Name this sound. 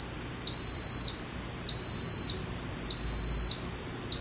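pressure cooker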